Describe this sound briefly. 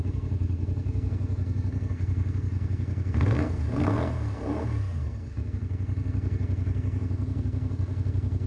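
Honda VTR250's 250cc V-twin idling steadily through a megaphone shorty slip-on exhaust while warming up after a cold start.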